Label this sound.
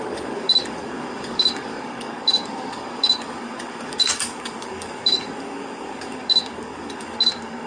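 camera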